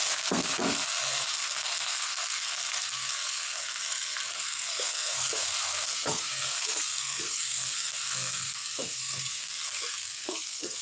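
Chopped onions sizzling in hot ghee, loudest just after they go in and gradually settling down, with a wooden spatula scraping and knocking against the pan as they are stirred.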